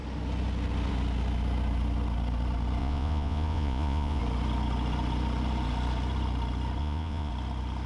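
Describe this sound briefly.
Supercar engines running at a steady idle.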